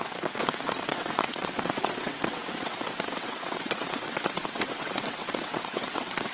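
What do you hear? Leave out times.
Heavy rain falling steadily, a dense patter of individual drops striking close by over an even hiss.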